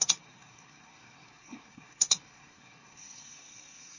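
Two faint computer mouse clicks about two seconds apart, each a quick press-and-release pair, over near silence.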